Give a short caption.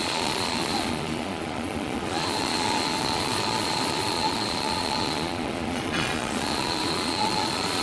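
Wide-format inkjet banner printer running a print job: the print-head carriage whirs across the media in long passes.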